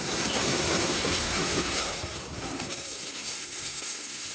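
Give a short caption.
Single rotating brush of a Bitimec wash machine scrubbing the side of a camper under water spray: a steady hiss of spraying and splashing water.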